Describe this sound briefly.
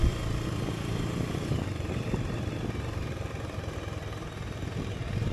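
Motorcycle engine running while riding, heard from the rider's seat. It holds a steady note, with tyre and wind noise, and dips and picks up again a few times along the way.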